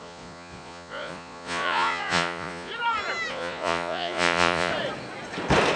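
High-pitched shouts and calls from players and spectators on a soccer field, starting about a second in. Several sharp thuds of the ball being kicked are mixed in, the loudest just before the end.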